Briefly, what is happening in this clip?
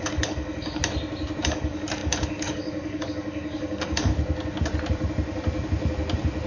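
Honda Supra's single-cylinder four-stroke engine idling steadily, freshly fitted with a new cam chain and serviced camshaft and carburettor, running smoothly.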